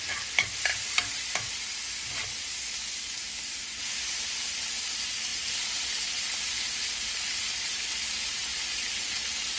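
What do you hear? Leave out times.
Oil sizzling in a nonstick frying pan as ginger-garlic paste is stirred in, with a spatula scraping and clicking against the pan.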